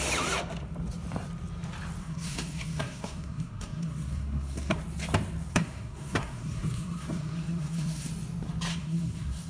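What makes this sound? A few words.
drill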